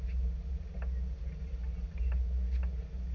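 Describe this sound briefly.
A fishing boat's engine idling, a steady low rumble with a faint hum above it, and a few light clicks scattered through.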